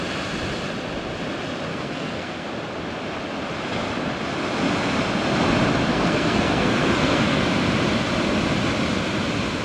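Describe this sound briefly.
Sea surf washing against a rocky shore.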